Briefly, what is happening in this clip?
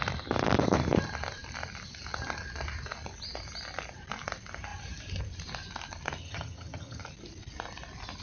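Small birds chirping now and then in short high calls.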